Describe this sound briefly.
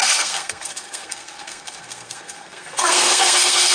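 Small belt-driven metal lathe turning down a cut-down VW Beetle brake drum, the cutting tool scraping steadily over the spinning rusty drum over a steady motor hum.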